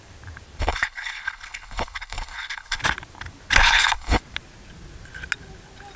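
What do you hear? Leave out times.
Underwater clicks, scrapes and crunches picked up through the camera rig as it is jerked and spun.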